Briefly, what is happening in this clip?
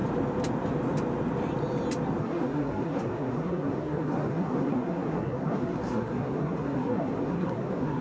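Steady cabin noise of an Airbus A320-200 in flight, heard from inside the cabin beside the wing-mounted jet engine: an even roar with a constant low hum.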